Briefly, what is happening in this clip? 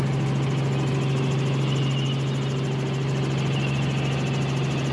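Robinson R44 Raven II helicopter in flight, heard from inside the cabin. The engine and rotors make a loud, steady drone with a strong low hum.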